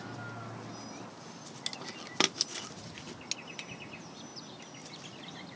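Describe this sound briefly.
Small steel parts and pliers clicking and scraping as a cotter pin is reseated to hold the parking-brake lever on a new rear drum brake shoe. The sharp clicks come now and then, with glove and handling rustle between them.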